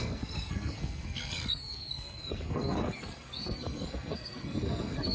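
Short, thin, high arching bird calls repeating about once or twice a second, over a heavy low rumble of wind on the microphone and breaking surf that swells twice.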